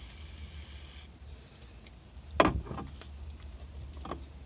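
Aerosol spray can hissing briefly as cleaner is sprayed onto the small parts of a neutral safety switch. About halfway through comes a sharp knock, the loudest sound, followed by a couple of lighter knocks and clunks.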